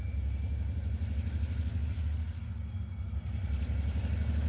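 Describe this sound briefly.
TasRail diesel-electric locomotives hauling an empty ore train, their engines working with a deep rumble that grows louder as the train approaches.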